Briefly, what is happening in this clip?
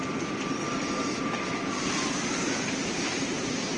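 Steady rushing noise of a passenger train at a station platform.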